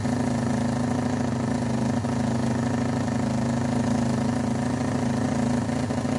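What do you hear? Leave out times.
Cison L4-175 inline four-cylinder model engine running steadily on nitro glow fuel.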